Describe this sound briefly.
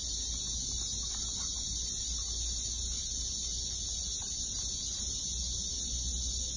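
A steady high-pitched hiss over a low hum, unchanging throughout.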